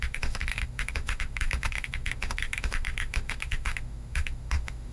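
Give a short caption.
Mechanical keyboard with Gazzew LT 65 g switches in an aluminium plate, fully foamed, with PBT Cherry-profile keycaps, being typed on fast and continuously.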